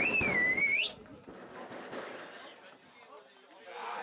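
A shrill whistle lasting about a second, its pitch rising, dipping and rising again before it cuts off, followed by quieter open-air background noise.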